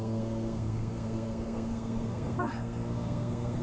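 Triumph Street Triple 765 RS inline-three engine running at steady cruising revs, heard from the rider's seat as an even, unchanging engine note.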